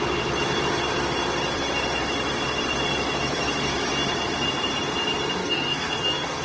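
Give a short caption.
GEMSY 16-head, 9-needle flat embroidery machine running, its heads stitching together in a steady rapid mechanical chatter with a constant high whine.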